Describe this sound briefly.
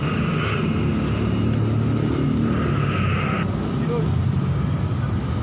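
A crane's engine running steadily close by as a loud, even mechanical noise with a low hum.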